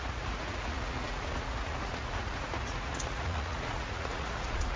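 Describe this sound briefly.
Steady rain falling, with a low rumble underneath and single drops tapping sharply now and then.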